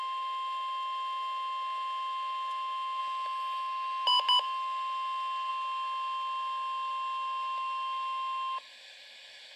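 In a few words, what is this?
weather radio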